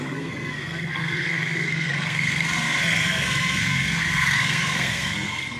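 A steady mechanical hum with a few held tones. It swells to a peak about four and a half seconds in, then eases off near the end.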